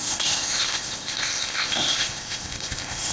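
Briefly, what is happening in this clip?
Footsteps crunching through dry leaves and brush, with twigs snapping and branches rustling at irregular moments.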